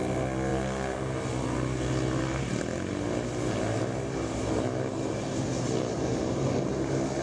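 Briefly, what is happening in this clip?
Several speedway motorcycles racing on a dirt track, their engines revving up and down in pitch again and again as they accelerate and back off.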